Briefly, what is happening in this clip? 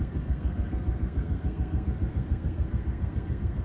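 Front-loading washing machine drum spinning an unbalanced load: a steady low rumble that pulses rapidly with the turning drum, with a faint motor whine drifting slowly in pitch.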